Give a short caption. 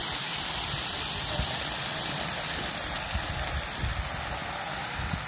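Water jetting up from a burst underground water pipe and crashing back down as spray: a steady rushing hiss.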